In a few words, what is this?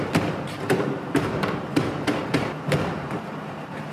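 knocking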